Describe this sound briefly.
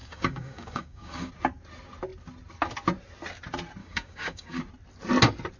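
Irregular taps, knocks and scrapes of a metal oil pan being handled and offered up into place under a BMW E30.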